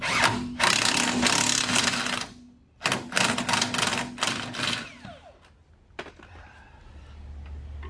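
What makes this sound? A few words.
impact wrench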